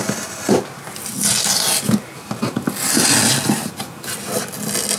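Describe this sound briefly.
Masking tape being peeled off the edges of a painted canvas: rough ripping and rustling strokes that come and go, with a few sharp clicks as the canvas is handled.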